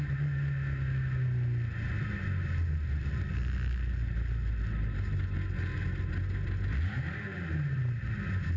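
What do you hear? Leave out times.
A 2-litre saloon stockcar engine at racing speed, heard from inside the cockpit.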